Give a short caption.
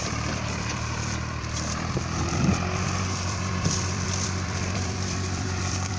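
Swaraj 735 tractor's diesel engine running steadily under load.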